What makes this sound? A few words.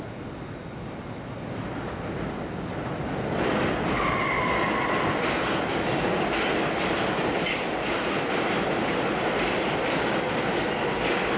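subway train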